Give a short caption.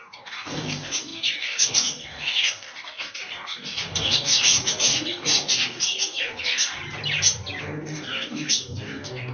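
A flock of budgerigars chirping and chattering continuously, many short high calls overlapping, with brief squawks.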